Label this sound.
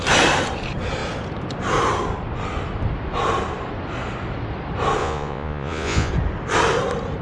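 breathing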